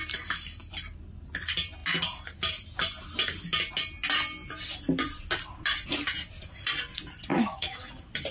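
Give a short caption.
Metal forks scraping and clinking on steel plates as noodles are scooped up and eaten: a constant run of small clinks and scrapes.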